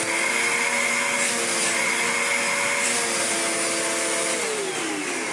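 750-watt Hoover Enigma upright vacuum cleaner's motor running up to speed, then holding a steady whine. About four and a half seconds in it winds down, falling in pitch as it is switched off.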